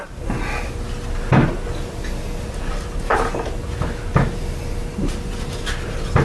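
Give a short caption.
Small engine parts of a Mantis tiller, its plastic recoil starter housing and engine body, being handled and set down on a workbench: six sharp knocks and clunks.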